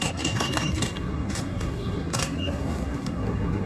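Camera shutters clicking several times in quick succession, mixed with a few short high beeps, faint against the hall's background noise.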